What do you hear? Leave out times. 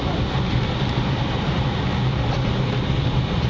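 PATH train heard from inside the car while it rolls slowly along the track: a steady low hum and rumble.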